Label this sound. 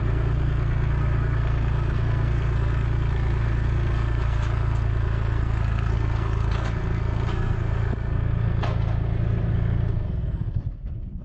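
tractor engine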